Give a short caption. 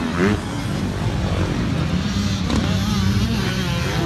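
Several motocross dirt bikes being ridden around a dirt track, their engines revving up and easing off over and over as the riders accelerate out of turns and over jumps.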